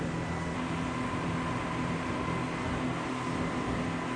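Engines of a fast, crowded tour boat running steadily at cruising speed: a constant, even hum over a rush of wind and water.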